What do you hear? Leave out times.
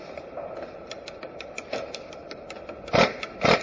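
Airsoft guns firing.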